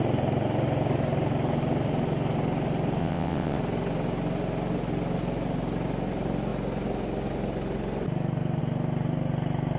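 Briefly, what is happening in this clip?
Honda 5.5 hp single-cylinder engine of a 48-inch Sweepster walk-behind sweeper running steadily on a test run after a drive-belt replacement.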